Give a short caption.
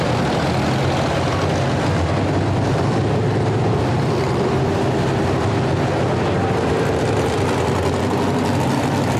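Demolition derby car engines running loud and rough, idling and revving unevenly as the cars roll out one after another.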